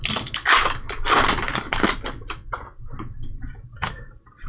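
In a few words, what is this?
booster pack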